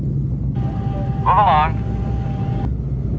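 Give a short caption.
Motorcycle engine running at low road speed, heard as a steady low rumble mixed with wind noise on a bike-mounted camera.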